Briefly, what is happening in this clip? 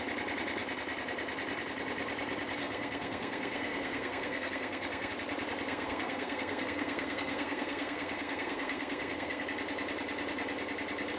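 Beko front-loading washing machine spinning with its transit bolts still fitted: the drum cannot move on its suspension, so the whole cabinet shakes with a loud, fast, steady rattle and walks across the floor. Its drum bearings are worn out.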